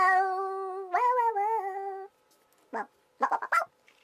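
A man's voice singing two long held notes, the second a little higher at its start, then breaking off into a few short, sharp vocal yelps.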